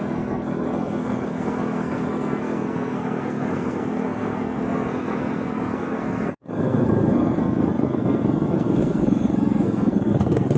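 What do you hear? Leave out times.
An engine running steadily.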